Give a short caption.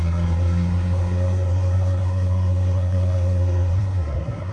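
A vehicle engine running steadily while under way.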